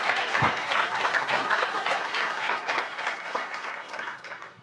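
Audience applauding: many hands clapping, fading away near the end.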